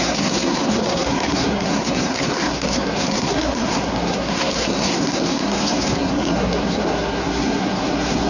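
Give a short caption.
Rolling paper crinkling and rustling between the fingers as a joint is rolled, in spells of soft crackle over a steady background hum.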